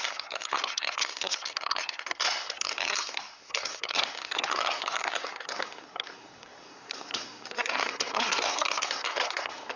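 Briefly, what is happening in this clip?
Clear plastic packets of coiled ABS filament crinkling as they are handled and shuffled, on and off, with a few quieter stretches.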